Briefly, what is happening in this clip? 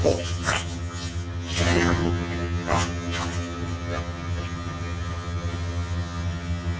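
A car's tyre rolling slowly over objects and crushing them, with scattered cracks and crunches over the low, steady rumble of the car's engine.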